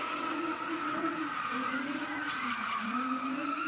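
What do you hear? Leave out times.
A car doing donuts.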